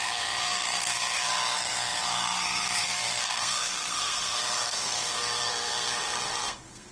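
Electric hair clippers buzzing steadily as they shave a head, then switched off suddenly about six and a half seconds in.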